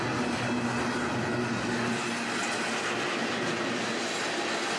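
Freight train tank cars rolling past at speed: a loud, steady noise of steel wheels on the rails, with a low droning tone that comes and goes.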